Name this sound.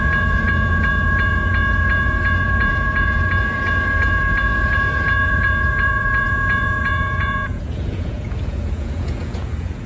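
crossing bell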